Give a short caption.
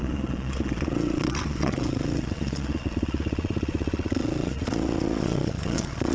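KTM dirt bike engine running close up from on the bike, its revs rising and falling as it works up a rocky single-track trail. Scattered knocks and clatter come from the tyres and chassis going over rocks.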